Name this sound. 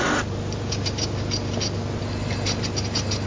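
rotary grinder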